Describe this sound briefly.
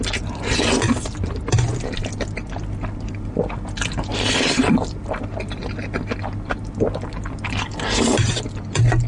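Hot noodles being slurped in about four long, loud sucks, with short wet chewing clicks between them.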